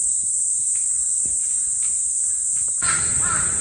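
Mountain forest ambience: a steady high-pitched chirring of insects, with a bird calling about three seconds in.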